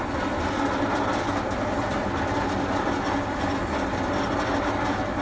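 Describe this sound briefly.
DoALL C-4 horizontal metal-cutting band saw running, its blade cutting down through square metal tubing held in the vise: a steady machine noise that grows slightly louder as the cut goes on.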